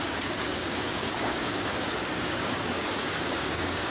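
Steady rush of water splashing and bubbling into round plastic fish tanks from their inflow pipes.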